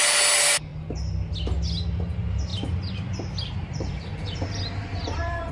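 A loud steady hiss cuts off sharply about half a second in. After it, small birds chirp in quick, short, falling calls, about three a second, over a low hum.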